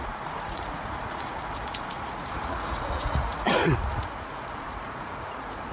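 One short, loud vocal burst from a person, like a cough, about three and a half seconds in, over steady outdoor background noise.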